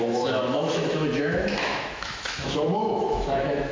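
A man speaking: continuous talk in a large hall, the words not made out.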